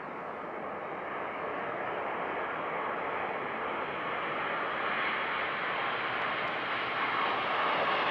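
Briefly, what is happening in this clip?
Boeing 747-400 jet engines, Rolls-Royce RB211 turbofans, on landing approach.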